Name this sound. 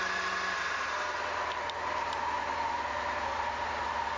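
motorcycle engine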